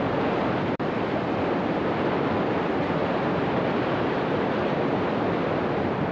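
Whitewater rapids on the Fraser River rushing over boulders: a steady, even rush of churning water, cutting out for an instant about a second in.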